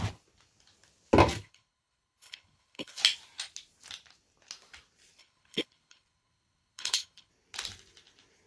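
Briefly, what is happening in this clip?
Handling noise from a plastic tripod dolly and its caster wheels as they are fitted by hand: irregular knocks and clicks.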